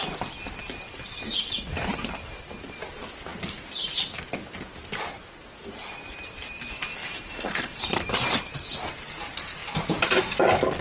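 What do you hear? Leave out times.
Cameroon sheep moving about a pen: scattered hoof steps and knocks.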